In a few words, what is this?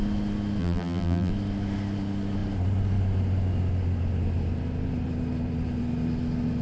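motorcycle engine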